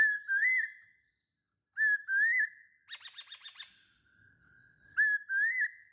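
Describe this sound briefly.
A caged black-throated laughingthrush singing: a string of loud, clear, slurred whistled phrases that keep changing.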